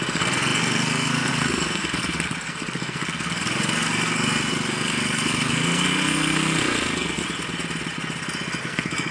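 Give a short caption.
Honda GX200 single-cylinder four-stroke engine on a long-tail (ketinting) boat-motor bracket, running out of the water with its propeller spinning in air. It is revved up and down again and again.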